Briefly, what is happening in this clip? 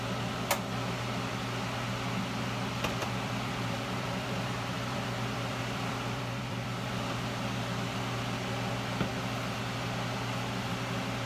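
Steady mechanical fan hum with a low drone, with a few light clicks and taps scattered through it as the spilled coconut cream is wiped off the stovetop.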